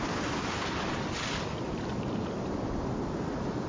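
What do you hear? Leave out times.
Ocean surf washing on a beach, with wind buffeting the microphone.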